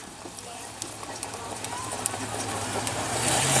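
Engine of a Chevrolet pickup pulling a mobile starting gate, running steadily and growing louder as it approaches, its note stepping up near the end.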